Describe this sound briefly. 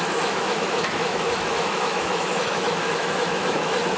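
Automatic chocolate fold-wrapping machine (HRZD-W450) running steadily: a dense, even mechanical clatter.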